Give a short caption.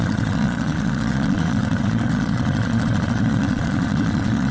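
Yamaha 25hp two-stroke, two-cylinder Enduro outboard running steadily in a test barrel of water.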